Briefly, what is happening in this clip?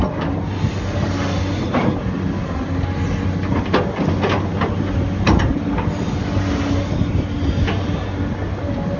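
Tracked excavator's diesel engine running steadily while its bucket digs and scoops dirt from a trench.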